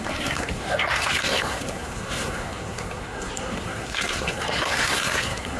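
Shallow ditch water sloshing and splashing as hands grope along the muddy bottom, in two short spells, about half a second in and again about three and a half seconds in.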